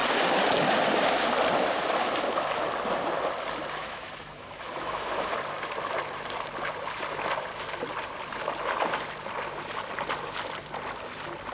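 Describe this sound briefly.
A person wading into lake water and swimming, splashing.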